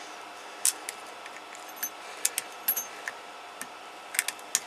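Knife blade cutting the copper braid of RG213 coax against the edge of a PL259 plug: about a dozen small, sharp metallic clicks at irregular intervals as the strands are snipped off.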